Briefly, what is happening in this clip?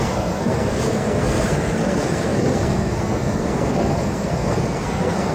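Wind buffeting the microphone over the steady wash of shallow surf, with faint irregular ticks.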